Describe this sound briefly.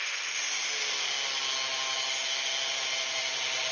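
Angle grinder with a thin abrasive cut-off disc cutting through steel water pipe: a steady, loud grinding hiss whose pitch shifts as the disc bites into the metal.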